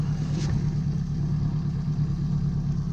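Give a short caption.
A boat's motor running steadily with an even low hum.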